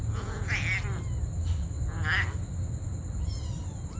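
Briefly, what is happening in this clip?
Domestic cats meowing.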